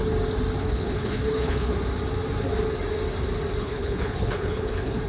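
Ferry engines running under way, a steady low drone with a steady hum, heard inside the passenger cabin.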